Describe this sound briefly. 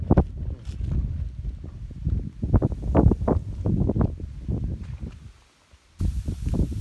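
Irregular gusty rumbling on the microphone outdoors, with rustling in dry grass and indistinct voices.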